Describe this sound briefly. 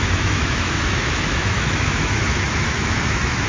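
Steady outdoor wind noise rumbling on the microphone.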